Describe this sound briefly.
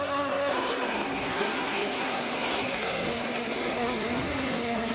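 Motorcycle engine running at road speed under heavy wind rush on the microphone, its note sinking slowly and steadily.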